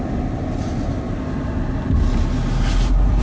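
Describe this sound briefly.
Low, steady rumble of a car driving slowly, heard from inside the cabin.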